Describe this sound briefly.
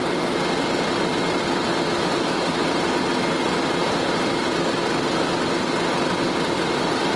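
Detroit Diesel Series 50 four-cylinder diesel of a 1998 Nova Bus RTS transit bus, heard from on board, running steadily under the hum of the air conditioning.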